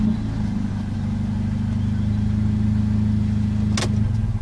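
Mercedes-Benz CLA 45 AMG's 2.0-litre turbocharged four-cylinder engine idling steadily after being revved. About four seconds in there is a sharp click, and the engine note dies away.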